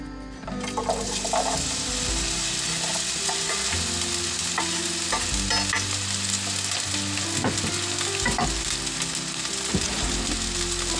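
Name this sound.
frying onion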